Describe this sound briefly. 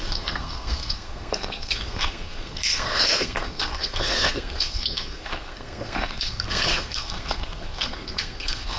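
Close-up eating sounds: bites of soft-boiled egg, slurping of spicy instant noodles and chewing, as a run of short clicks and several longer slurps.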